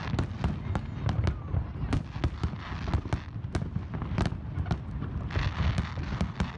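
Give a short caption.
Fireworks display.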